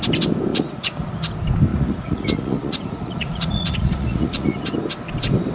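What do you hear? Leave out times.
Many short, high bird chirps in quick runs, over a low, uneven rumble.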